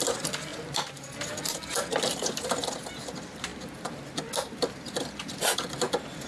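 Plastic wiring-harness electrical connectors being handled and pushed into their sockets: a series of scattered sharp clicks and light rattles, the sharpest about half a second in.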